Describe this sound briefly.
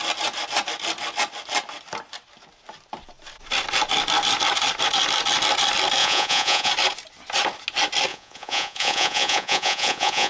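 A hand saw cutting through wood with fast, rasping strokes.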